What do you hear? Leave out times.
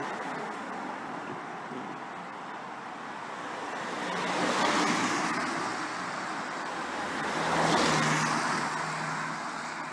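Cars driving past one after another on a wet road, each one's tyre hiss and engine swelling up and fading away, about six passes in all.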